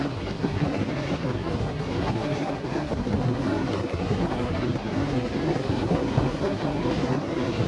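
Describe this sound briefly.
Wind rushing over the microphone out of a moving train's carriage window, over the running rumble of the train.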